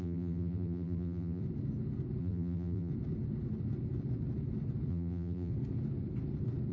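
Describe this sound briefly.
Steady cabin noise inside an Airbus A330-300 airliner in flight: a constant low rumble of the engines and the airflow past the fuselage.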